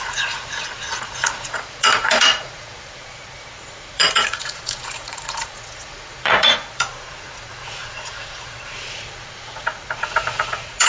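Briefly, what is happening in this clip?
Metal spoon stirring tomato paste in a small porcelain bowl: light scraping and tapping, with a handful of sharp clinks against the bowl's rim.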